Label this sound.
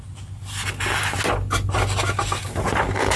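paper pages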